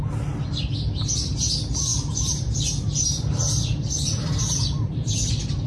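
Small birds chirping over and over, two or three short high chirps a second, over a steady low hum.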